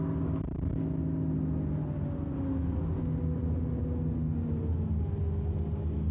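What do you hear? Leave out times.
Alexander Dennis Enviro400 double-decker bus's diesel engine and drivetrain heard from inside the bus.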